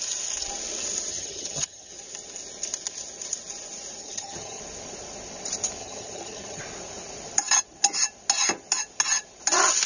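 Chopped garlic and seeds sizzling in hot olive oil in a steel frying pan. The sizzle is loud at first, drops to a softer hiss after a couple of seconds, then a spoon stirs and knocks in the pan for a couple of seconds and the sizzle swells loud again near the end.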